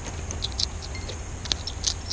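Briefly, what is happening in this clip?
European hedgehog eating close to the microphone.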